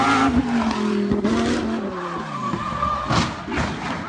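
Supercar engine running at high revs as the car passes and pulls away, its pitch falling as it recedes, with tyre skid noise as it is hustled through the bends. The sound fades near the end.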